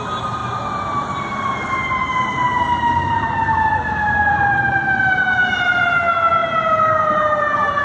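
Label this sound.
siren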